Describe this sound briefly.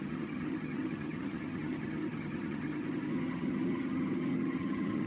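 2001 Yamaha R6's 600 cc inline-four engine idling steadily through a Two Brothers full exhaust.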